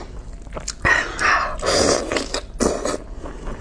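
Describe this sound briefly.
Close-miked eating sounds of someone biting and chewing soft, saucy lamb rib meat: irregular wet mouth noises and clicks.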